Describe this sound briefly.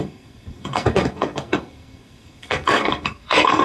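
Irregular bursts of sharp clicks and crackles from hard clear plastic packaging and figure parts being handled, as placeholder bunny-ear pieces are worked out of a figure's blister tray. The bursts come in clusters with short pauses between them.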